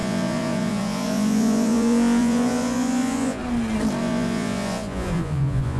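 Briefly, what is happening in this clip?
1992 Honda Accord (CB7) engine fitted with individual throttle bodies, heard from inside the cabin while driving.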